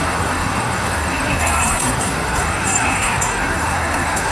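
Steady outdoor background noise with a low hum, and faint high wavering chirps twice in the middle.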